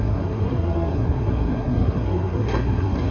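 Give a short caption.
PATH PA5 rapid-transit car running on rails: a steady low rumble of wheels and running gear.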